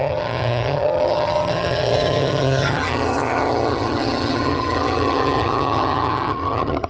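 A vehicle engine running under load: its pitch rises slowly, drops sharply about two and a half seconds in like a gear change, then holds steady and cuts off suddenly near the end.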